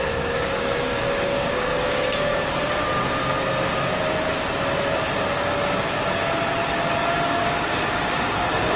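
Interior running sound of a JR West 207 series 1000 electric commuter train: steady rumble of wheels on rail under a motor whine from the Toshiba VVVF-driven traction motors, rising slowly in pitch as the train gains speed.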